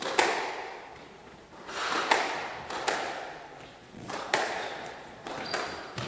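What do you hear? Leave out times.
Squash rally.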